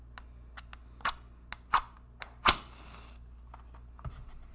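A wooden match is struck on a matchbox close to the microphone: sharp scrapes at intervals of under a second. The match catches on the third and loudest strike with a short flaring hiss.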